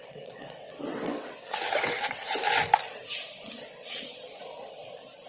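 Bird feed being scattered onto a concrete rooftop: a burst of rustling and crackling about two seconds in, with a few sharp ticks as pellets land.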